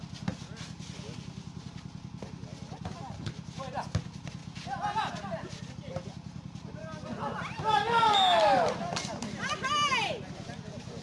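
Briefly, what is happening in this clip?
Outdoor volleyball match.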